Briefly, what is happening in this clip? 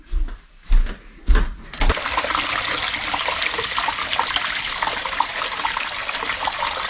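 A few footsteps thud along a wooden corridor.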